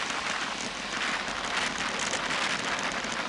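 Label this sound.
wind noise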